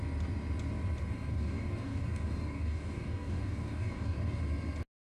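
Chinese diesel air heater running: a steady low combustion rumble with a thin steady whine above it and faint, evenly spaced ticks of its fuel dosing pump. The sound drops out completely for a moment near the end.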